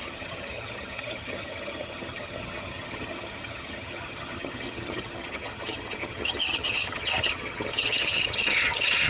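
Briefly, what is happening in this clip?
Kitchen faucet running a steady stream into a sink basin, splashing into water standing over the drain, as the drain of a clogged sink is tested.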